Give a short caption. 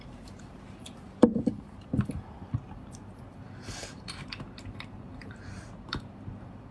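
Close-miked chewing and mouth sounds of someone eating spicy braised beef bone marrow.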